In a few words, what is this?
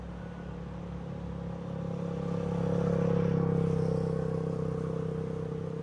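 engine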